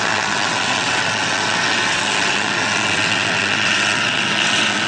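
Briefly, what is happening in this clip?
Zenith STOL CH 701 floatplane's engine and propeller running at low power.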